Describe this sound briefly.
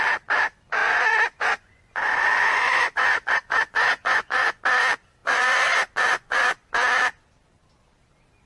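Wild chicken calls played as a hunting lure.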